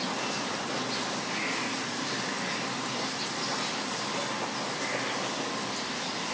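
Heavy rain falling steadily, with a few brief bird calls about one and a half and five and a half seconds in.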